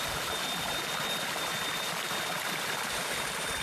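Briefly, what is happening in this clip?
Running water splashing over rocks from a small waterfall into a stream: a steady rushing that grows slowly louder.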